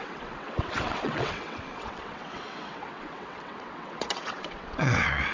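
Creek water running steadily, with a few sharp clicks and a brief louder burst of noise near the end.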